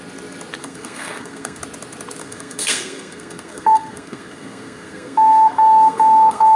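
ThinkPad laptop beeping during startup as keys are pressed at the Lenovo boot screen: one short beep about three and a half seconds in, then four short beeps at the same pitch in quick succession.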